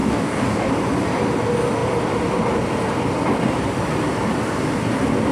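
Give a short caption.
MTR M-train carriage running, heard from inside the car: a steady rumble and rush of wheels on track.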